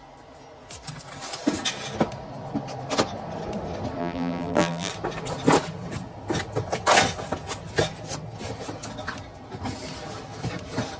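Handling noise: a fleece sleeve rubbing over the phone's microphone, with a string of knocks and clatters from cardboard boxes and spray paint cans being moved, the two loudest about halfway through.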